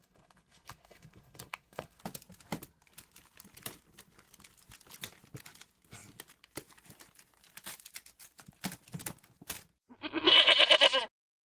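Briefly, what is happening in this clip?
Irregular scratching, clicking and scraping of a cat scrabbling about inside a plastic storage bin.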